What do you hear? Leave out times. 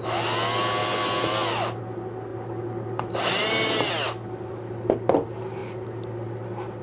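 Cordless drill running in two short bursts, each spinning up to speed and holding, while drilling small pilot holes for a latch in a bamboo box. A few sharp clicks and knocks follow later, over a steady low hum.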